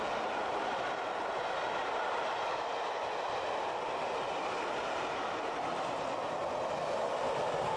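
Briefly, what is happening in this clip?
A train of Pullman coaches running past at speed behind a steam locomotive, with steady wheel-on-rail noise. The noise eases slightly as the train draws away.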